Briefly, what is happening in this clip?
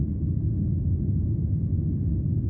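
Inside the cabin of a Boeing 737 airliner climbing after takeoff: the jet engines at climb power and the airflow over the fuselage make a steady, low rumble that never changes.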